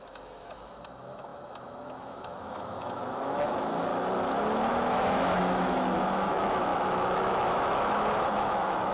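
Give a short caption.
Jeep Wrangler driving, heard inside the cabin.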